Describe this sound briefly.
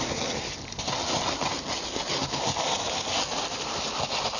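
Detailing brush scrubbing a leather car seat.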